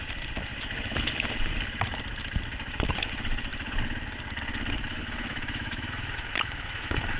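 Beta 525 RS dirt bike's single-cylinder four-stroke engine running steadily at low revs, with a few sharp ticks and knocks as brush and branches strike the bike and camera.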